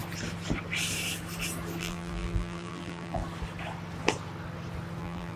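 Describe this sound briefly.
Whiteboard eraser wiping across the board in a few short brushing strokes.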